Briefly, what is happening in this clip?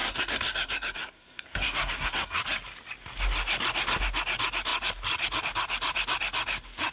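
Hand saw cutting through a wooden branch in quick, even back-and-forth strokes, stopping briefly a few times.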